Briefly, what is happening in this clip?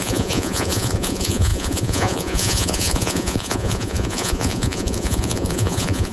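Kindling fire of dry twigs and thin branches crackling as it burns, a dense stream of sharp snaps.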